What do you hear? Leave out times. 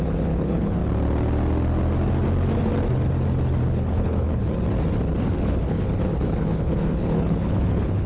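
Yamaha MT-07's 689 cc parallel-twin engine running under way in fifth gear, its note holding steady with gentle dips and rises as the throttle is eased and opened.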